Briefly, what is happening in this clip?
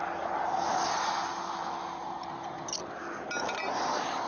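Rollback tow truck's hydraulic winch running with a steady whine, with the winch chain and hook clinking against the steel deck.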